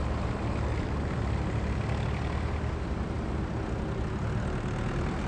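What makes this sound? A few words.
tractor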